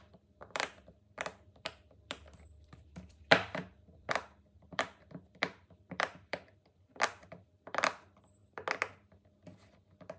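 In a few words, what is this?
pop-it toy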